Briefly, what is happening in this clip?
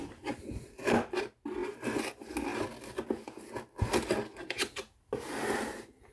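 Cardboard shipping box being opened and unpacked by hand: tearing, scraping and rustling of cardboard and packing, with irregular knocks and clicks.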